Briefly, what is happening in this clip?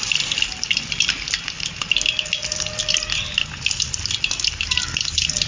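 Batter-coated mushroom chilli pieces deep-frying in hot oil: a steady, dense sizzle and crackle of popping bubbles.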